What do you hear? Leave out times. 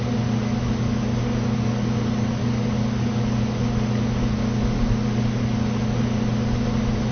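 Steady low electrical hum with an even hiss underneath, unchanging throughout.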